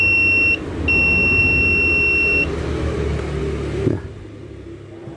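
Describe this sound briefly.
Multimeter continuity beeper giving a steady high beep while its probes touch the phone's flex cable.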